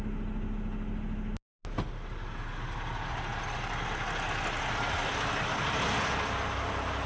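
Semi-truck diesel engine running steadily with a low hum. After a short break about a second in, a click, then the engine keeps idling under a louder rushing noise of open air once the cab door is open.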